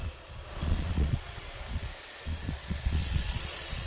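A steady hissing noise with irregular low rumbling underneath, the hiss growing brighter about three seconds in.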